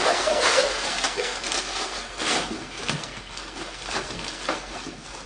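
Paper rustling and crinkling as a gift box is opened and its wrapping handled, in short irregular bursts, the loudest about half a second in and again about two seconds in.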